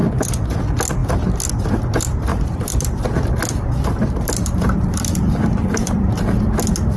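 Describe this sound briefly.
Angle ratchet Phillips screwdriver clicking as it backs out a screw.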